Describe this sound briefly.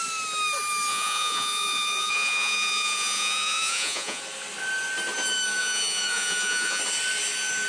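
Makita compact trim router running at high speed while routing flutes along a wooden board, a steady high whine that sags under load and recovers.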